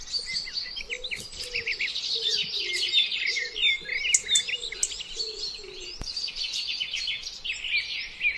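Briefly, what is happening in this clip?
Many small birds chirping and trilling at once in a dense, unbroken chorus.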